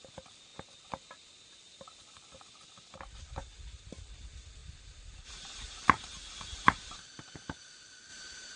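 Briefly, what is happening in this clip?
Irregular taps and knocks of bamboo being handled and worked by hand, a few of them sharp and loud.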